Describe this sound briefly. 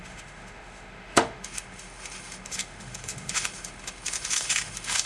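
Trading card packs and cards being handled.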